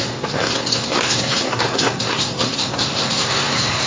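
Padded paper mailing envelope handled and turned over in the hands, giving an irregular crinkling and rustling.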